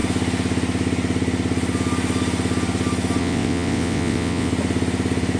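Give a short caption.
Large log band sawmill running steadily, its drive giving a constant low drone while the blade saws timber.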